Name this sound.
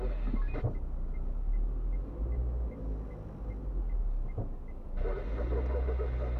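car interior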